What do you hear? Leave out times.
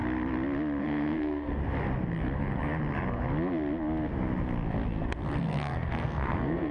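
Kawasaki KX450F four-stroke single-cylinder motocross engine, close up from a camera on the bike, revving up and falling back again and again as it is ridden hard around a dirt track.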